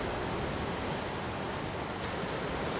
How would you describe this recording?
There are three large steps down to the beach here, periodically the rough waves can be heard slapping over the lowest two.